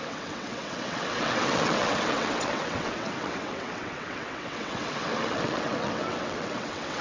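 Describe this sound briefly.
Sea waves washing onto a sandy beach.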